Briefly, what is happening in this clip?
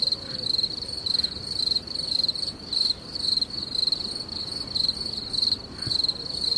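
Cricket chirping.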